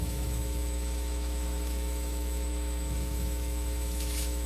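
Steady electrical mains hum from the microphone and sound system, with a faint short rustle near the end.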